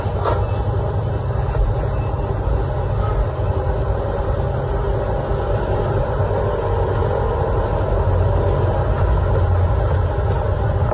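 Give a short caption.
Steady low background rumble.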